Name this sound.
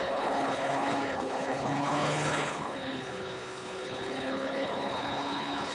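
motorcycle engine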